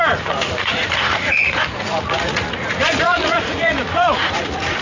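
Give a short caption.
Outdoor chatter of players and onlookers, with many sharp clicks and knocks of hockey sticks and ball on asphalt.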